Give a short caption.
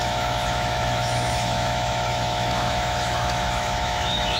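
Steady hum of running aquarium equipment.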